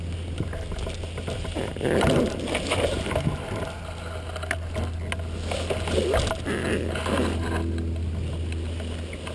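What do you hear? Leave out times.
Steady low rumble of wind on the microphone.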